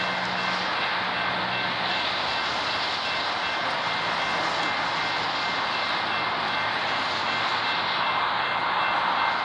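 Steady roar of an approaching freight train's Norfolk Southern AC44C6M diesel locomotives, growing a little louder near the end.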